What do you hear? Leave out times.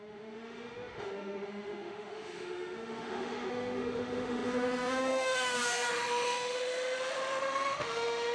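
GP2 Series race car's V8 engine at full throttle, accelerating through the gears.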